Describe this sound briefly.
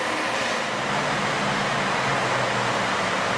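A steady low mechanical hum and rumble over a constant hiss.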